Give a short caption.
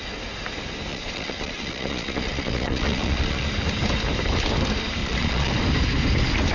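Riding noise from a Trek Roscoe 9 hardtail mountain bike on a dirt singletrack: tyre rumble and frame rattle over the trail, with wind buffeting the microphone.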